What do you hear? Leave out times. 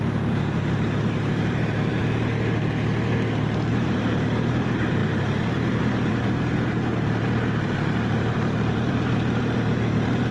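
Sonalika DI-50 RX tractor's diesel engine running steadily as the tractor is driven, a constant low hum with no revving.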